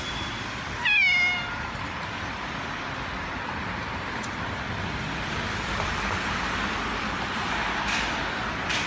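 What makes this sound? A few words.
cat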